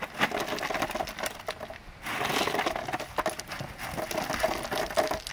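Drain rock poured from a plastic five-gallon bucket into a trench: stones clattering and rattling as they fall onto the rock and the buried drain pipe, with a denser rush of pouring about two seconds in.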